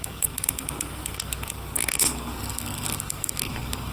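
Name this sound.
lighter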